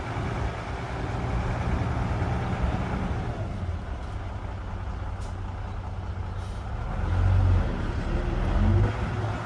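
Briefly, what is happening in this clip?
Heavy diesel earthmoving machinery running, its engine note rising and falling as it works.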